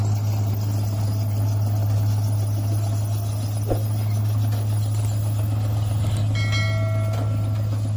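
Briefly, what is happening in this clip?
Light dump truck's engine running steadily at a constant pitch while the truck tips its load of soil.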